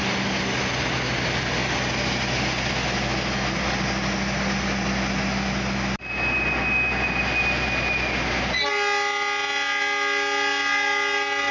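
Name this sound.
train horn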